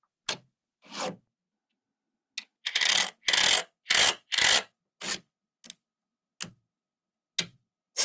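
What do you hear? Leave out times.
Small metal magnetic balls clicking as they are snapped onto the model by hand, in scattered sharp clicks.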